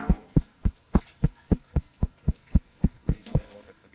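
A rapid, even series of dull knocks, close to four a second, that stops shortly before the end.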